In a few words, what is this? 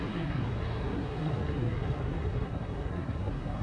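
traffic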